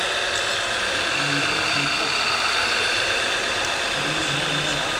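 Radio-controlled scale CAT single-drum roller running steadily, its simulated diesel engine sound playing at a constant idle-like pitch.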